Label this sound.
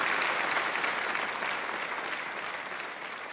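applause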